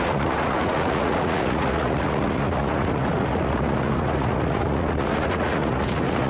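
Wind rushing over the microphone of a motorcycle riding along at speed: a loud, steady noise that covers everything else.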